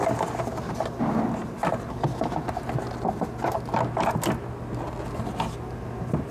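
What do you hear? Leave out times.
Irregular clicks, knocks and light rattles of hard plastic engine air-intake parts being handled and worked loose by hand.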